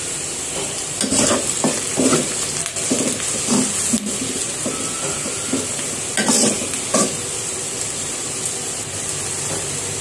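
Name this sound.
frying onions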